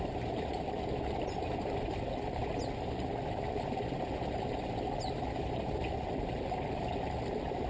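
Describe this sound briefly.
Small garden-pond waterfall spilling over rocks into the pond: a steady, even rush of water, with a few faint high chirps over it.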